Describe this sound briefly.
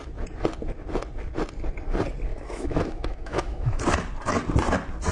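Close-up chewing and crunching of shaved ice with passion fruit pulp and seeds, picked up by a clip-on microphone, in a dense run of short crackly crunches.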